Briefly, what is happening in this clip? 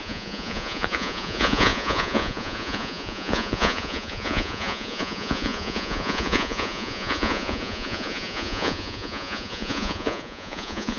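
Santa Cruz Nomad full-suspension mountain bike descending a wet dirt trail: tyres running over dirt and roots, with the frame, chain and suspension rattling and frequent sharp knocks over bumps.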